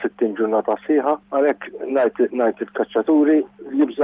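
A man speaking over a telephone line, the voice thin and cut off in the treble, with a steady low hum under it.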